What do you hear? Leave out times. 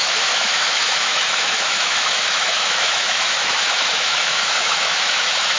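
Small stream sliding in a thin sheet down a sloping rock slab in a small waterfall: a steady, unchanging rush of water with little deep rumble.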